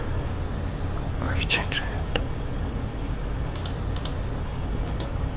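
A few soft computer-mouse clicks: two single clicks about three and a half seconds in, then a quick double click a second later, over a steady low hum of the recording microphone. A faint brief rustle or breath comes about one and a half seconds in.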